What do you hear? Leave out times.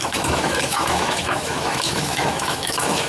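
Meat grinder grinding garlic cloves: an irregular run of mechanical clicks and crunching.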